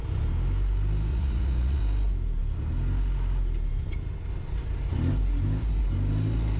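Off-road 4x4's engine running under load as the vehicle crawls over a rutted mud track, a low rumble with the revs rising briefly twice near the end.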